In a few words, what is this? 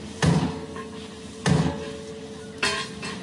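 hammer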